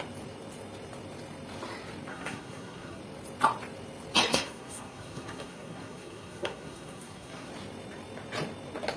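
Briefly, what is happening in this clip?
A soaked blanket being rubbed by hand in a plastic bucket of soapy water. The sound is quiet, with scattered knocks and clicks against the bucket.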